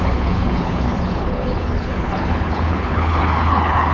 next to the high-speed road, Traffic sound, The sound of birds
Zoom H2n MS+XY
Changhua County, Taiwan, 15 February 2017